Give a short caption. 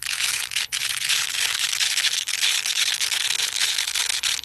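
Black loop tape being peeled off a striped black, blue and green nano hook-and-loop (Velcro) base: a long, continuous crackling rip.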